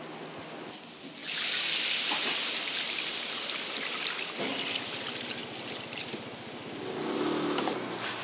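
Pan-fried buns (shuijianbao) sizzling in a large frying pan. About one and a half seconds in, water is poured into the hot pan and a loud steam hiss starts suddenly, then slowly eases into a softer sizzle as the water covers the pan.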